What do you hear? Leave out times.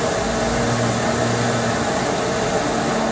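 LG Inverter Direct Drive washer-dryer turning its drum in the wash cycle, the motor humming under the swish of water and a soaked duvet. A short turn comes first.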